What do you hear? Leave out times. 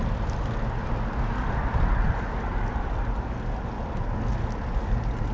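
Low rumble of wind buffeting the microphone.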